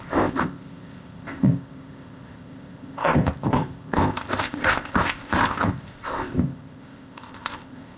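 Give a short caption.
Slime being squished and kneaded by hand: a fast, irregular run of sticky clicks and pops.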